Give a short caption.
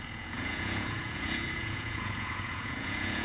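A snorkeled mud ATV's engine being ridden over rough dirt, revving up and down again and again as the throttle is worked.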